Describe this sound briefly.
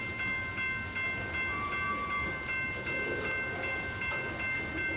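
Freight train of covered hopper cars rolling past at close range, a steady rumble with the wheels clacking rhythmically over the rail joints. A steady high whine of several pitches runs unchanged under it throughout.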